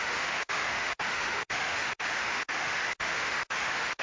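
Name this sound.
applause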